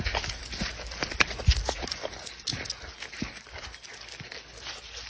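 Footsteps crunching irregularly on a dirt path strewn with dry leaves and twigs, with a few dull thumps, the loudest about one and a half seconds in.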